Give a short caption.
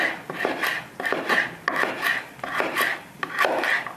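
Kitchen knife chopping carrots on a thick wooden cutting board.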